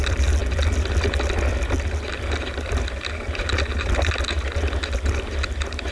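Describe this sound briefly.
Mountain bike riding over a dirt singletrack, heard through an action camera.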